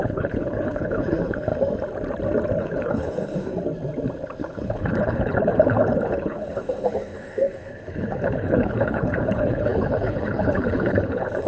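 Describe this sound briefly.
Scuba regulator bubbles heard underwater: long gurgling rushes of exhaled air, broken a few times by brief quieter gaps.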